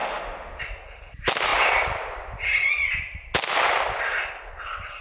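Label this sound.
gunshot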